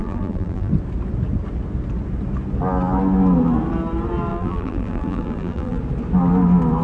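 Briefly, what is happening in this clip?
A herd of cattle on the move, mooing: two long moos.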